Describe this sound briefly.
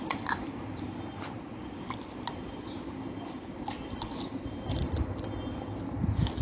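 Someone chewing and crunching fruit close to a phone microphone, with scattered clicks and a few low knocks from the phone being handled.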